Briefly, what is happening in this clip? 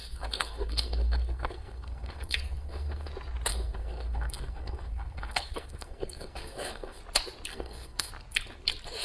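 Mukbang eating sounds: wet chewing and biting of stir-fried eggplant and green chili peppers with rice, full of small sharp mouth clicks, as chopsticks push the food from the bowl into the mouth.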